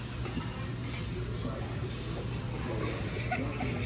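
Restaurant dining-room noise: a steady low hum with faint voices and chatter in the background.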